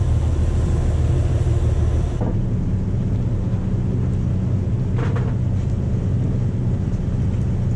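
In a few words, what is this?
boat engine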